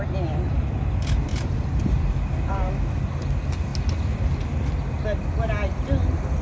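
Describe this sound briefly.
Steady low rumble of outdoor street noise, with faint voices talking and a few small clicks.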